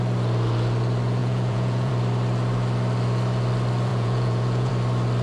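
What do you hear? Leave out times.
Engine of an old Oliver tractor, heard from the driver's seat.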